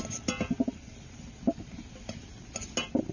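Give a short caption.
A metal cooking utensil clinking and scraping against a karahi (wok) as fried potatoes are lifted out of the oil.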